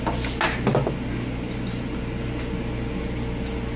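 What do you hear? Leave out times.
A steady electrical hum runs throughout.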